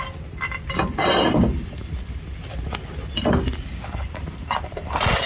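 Metal spatula scraping under a pizza on a cast-iron stove top, then the pizza set onto a ceramic plate: a few separate scrapes and knocks, the loudest near the end.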